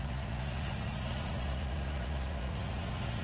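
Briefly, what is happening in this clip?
Diesel engine of compact earthmoving equipment running steadily at a constant speed.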